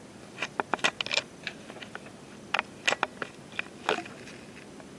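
Handling noise: a series of sharp clicks and taps in quick clusters about one second and three seconds in, with a single loud click about four seconds in.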